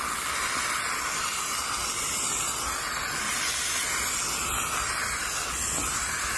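Steam cleaner wand spraying a steady hiss of steam onto a newly installed convertible top, to shrink the loose top and tighten out its wrinkles. The hiss cuts off near the end.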